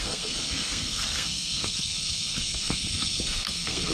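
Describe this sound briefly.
Scattered light clicks and taps from hands working a spinning reel and rod over quiet outdoor ambience.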